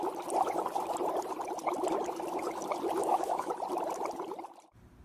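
Water trickling and bubbling, like liquid being poured, steady for about five seconds and then stopping.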